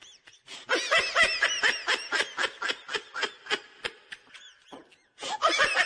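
A person laughing hard in quick, high-pitched pulses. The laughter breaks off for a moment a little past halfway, then starts again.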